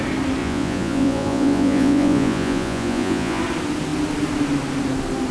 Jacksons Ln, Scarborough, UK - Gold Cup 2020 ...
Gold Cup 2020 ... classic superbikes practice ... Memorial Out ... dpa s bag Mixpre3